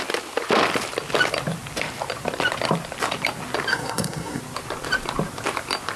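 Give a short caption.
Footsteps crunching across gravel at a steady walking pace.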